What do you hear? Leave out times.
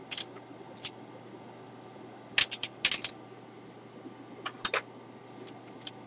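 Irregular small clicks and clinks of a circuit board, tweezers and a desoldered USB connector being handled on a metal tray, some coming in quick clusters, over a steady low hum.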